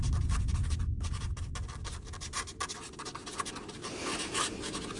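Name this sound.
pen writing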